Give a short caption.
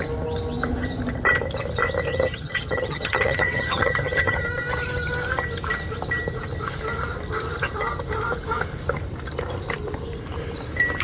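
A dog and a young chick eat side by side from one food bowl, with faint, scattered clicks of chewing and pecking at the food.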